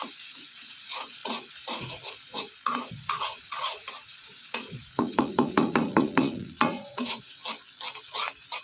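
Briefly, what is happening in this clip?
Metal spoon scraping and clinking against a pan in quick, irregular strokes while stirring semolina being roasted in oil.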